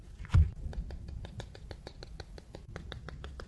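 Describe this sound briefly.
Plastic piping bag crinkling and squishing as cream is squeezed out into choux puffs, faint.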